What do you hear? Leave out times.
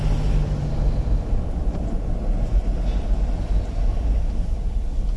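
Toyota Land Cruiser Prado diesel engine heard from inside the cabin while driving, its note rising as it pulls and falling back.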